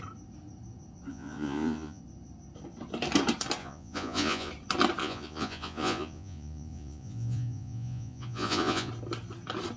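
Several short bursts of scraping and rattling from kitchen utensils being worked against a container. A cricket trills faintly throughout.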